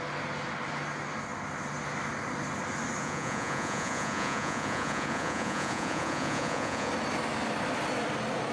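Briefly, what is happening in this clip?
Three SCT class EMD diesel-electric locomotives, with two-stroke V16 engines, approaching and passing under power.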